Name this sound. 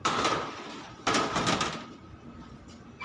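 baking tray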